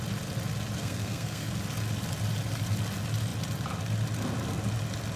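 Spaghetti with mushrooms and tomatoes sizzling in a frying pan, a steady hiss with faint crackles, over a steady low hum.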